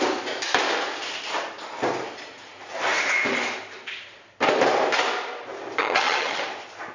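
Sledgehammer blows on the back of a Sony CRT television, cracking and breaking off its plastic rear housing, with broken pieces clattering. There are several separate impacts, and the sharpest comes about four seconds in.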